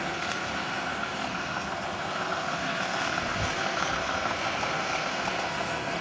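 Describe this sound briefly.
Diesel engine of an Iveco rigid lorry running at low speed, growing steadily louder as the lorry creeps closer.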